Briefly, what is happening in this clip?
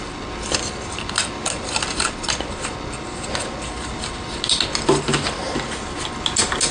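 Plastic clicks and snaps of a Mastermind Creations Felisaber transforming figure as its limbs and parts are flipped and pegged into cat mode by hand.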